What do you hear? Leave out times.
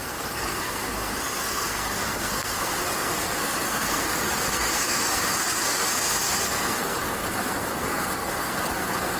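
Standard Fireworks Laserquest ground fountain burning.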